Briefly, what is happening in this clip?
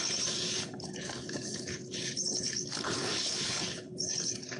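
Wet cement being squeezed and crumbled by hand in water in a plastic tub: irregular sloshing, squelching splashes in bursts.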